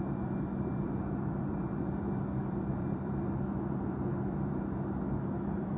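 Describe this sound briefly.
Steady cabin drone of a Boeing 737 MAX 8 in the climb: the rush of air and the hum of its engines, with fixed low hum tones.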